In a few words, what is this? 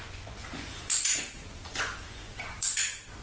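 clicker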